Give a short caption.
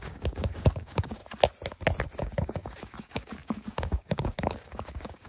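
Clear plastic tubes handled in gloved hands right at the microphone: rapid, irregular tapping, clicking and crackling.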